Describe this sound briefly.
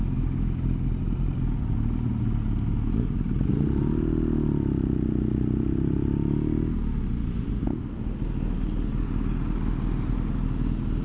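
BMW R nineT's 1170 cc boxer twin running under way in town traffic.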